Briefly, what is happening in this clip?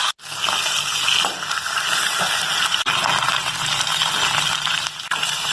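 Fish head pieces sizzling as they fry in hot mustard oil in a kadai.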